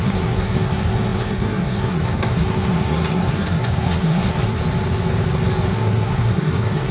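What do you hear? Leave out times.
Airbus A330-300's Pratt & Whitney PW4000 turbofans running at taxi power, heard inside the cabin as a steady low rumble with a faint hum.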